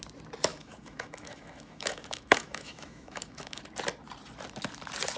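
A boxed pack of baseball cards being opened: packaging crinkling and tearing in a run of sharp, irregular crackles, the loudest about two and a half seconds in.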